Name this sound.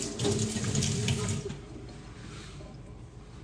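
water tap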